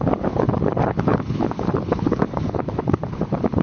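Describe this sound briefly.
Steady, loud wind buffeting the microphone of a camera on a moving vehicle, with the vehicle's running and road noise underneath.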